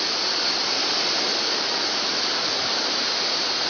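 Steady outdoor beach ambience: an even rushing noise with a constant high-pitched hiss over it.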